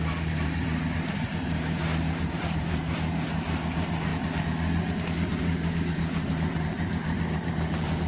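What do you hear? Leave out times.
An engine running steadily at idle with an even low hum.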